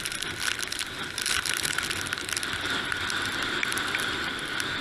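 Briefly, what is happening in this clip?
Mountain bike descending fast over a wet dirt and gravel track, heard close up from the rider's camera: steady tyre noise and the bike rattling over the rough surface, swelling and easing as the speed and terrain change, with a steady high-pitched whine underneath.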